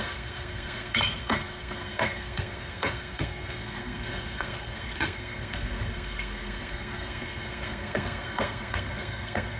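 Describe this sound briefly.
A spatula stirring shrimp in a stainless steel frying pan, knocking and scraping against the pan at irregular moments, over a faint sizzle of the shrimp cooking.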